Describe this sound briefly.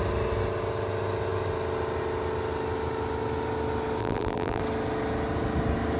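Tractor engine running steadily.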